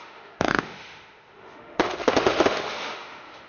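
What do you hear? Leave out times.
Evolution Fireworks 'Acatenango' 140-shot compound cake firing.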